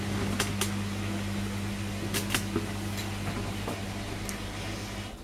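Steady low electrical hum from a running kitchen appliance, with a few faint clicks, cutting off about five seconds in.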